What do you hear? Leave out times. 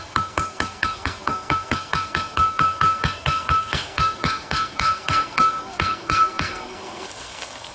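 Wooden tarp peg being hammered into the ground.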